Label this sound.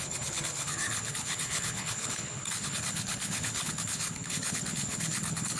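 sandpaper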